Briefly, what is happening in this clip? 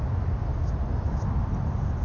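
Outdoor wetland ambience: a steady low rumble underneath, with high, thin chirps and ticks scattered throughout.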